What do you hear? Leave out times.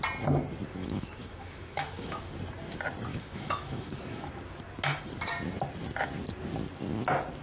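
Bhatura dough being rolled out with a wooden rolling pin on a round wooden board: scattered light clicks and knocks of the pin and the roller's bangles against the board, with a few sharper taps.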